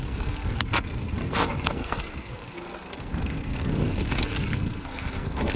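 Mountain bike being ridden over rough ground: a loud, continuous low rumble of tyres and bike noise, with several sharp knocks and rattles.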